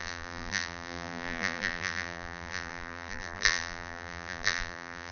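Computer keyboard keystrokes, a handful of separate clicks spaced irregularly, the two loudest a little after three and four seconds in.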